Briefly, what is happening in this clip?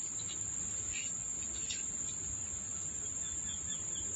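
Forest insects droning on one steady high pitch.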